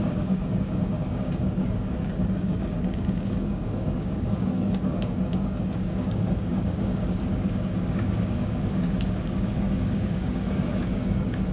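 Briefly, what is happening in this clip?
Hot steel bar being worked in a steel pin-type bending jig.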